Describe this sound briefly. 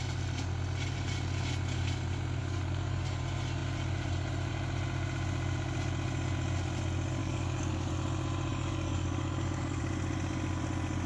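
Same Explorer II 60 Turbo tractor running steadily while driving a Maschio Giraffe L 170 flail mulcher.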